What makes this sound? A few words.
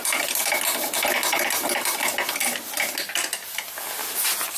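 milling machine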